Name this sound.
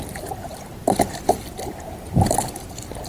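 water splashing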